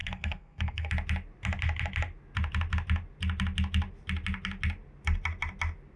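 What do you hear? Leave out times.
Typing on a JerPlanet J1800 mechanical keyboard with lubed and filmed Cherry Hyperglide Black linear switches, PBT keycaps and a foam-filled case: a steady stream of keystrokes.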